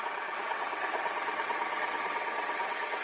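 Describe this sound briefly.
Huxtable hot air (Stirling-type) model engine running steadily, its moving parts giving a fast, even mechanical clatter.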